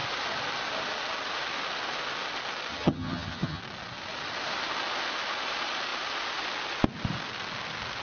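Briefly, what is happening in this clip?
Fireworks display.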